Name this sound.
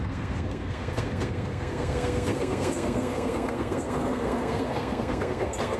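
train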